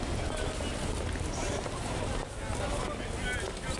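Wind buffeting the microphone, a low steady rumble, with voices of people close by in a crowd.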